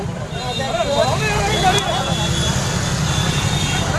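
Several people's voices shouting and talking over one another, over a steady low engine hum that grows stronger about one and a half seconds in.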